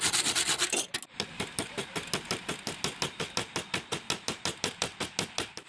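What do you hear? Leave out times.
A hammer driving a nail through the centre of a wooden wheel into a wooden frame.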